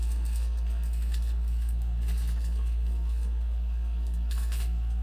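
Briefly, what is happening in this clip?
Clear plastic bags crinkling and rustling in bursts as foam model-plane parts are taken out of them, over a steady low hum that is the loudest sound throughout.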